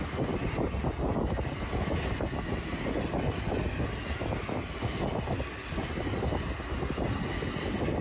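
Loud, steady aircraft engine noise on an airport apron, with an irregular, gusty rumble running through it.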